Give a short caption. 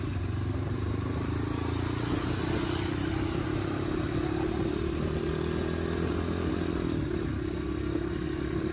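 Diablo supermoto motorcycle engine on a road ride.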